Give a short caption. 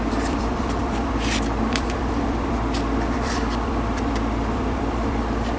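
Plastic Olaf spinning top spinning on a hard table, its tip giving a faint scratchy rub with scattered light clicks as it wobbles. A faint steady hum lies underneath.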